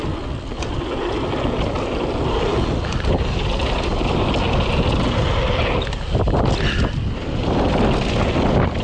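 Wind rushing over a GoPro helmet camera's microphone as a mountain bike rolls fast down a dirt trail, with the rumble of the tyres and short clattering rattles from the bike, mostly in the middle and latter part.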